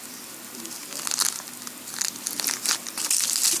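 Small clear plastic baggies crinkling as they are handled. Quiet at first, then scattered light crackles from about a second in, growing busier toward the end.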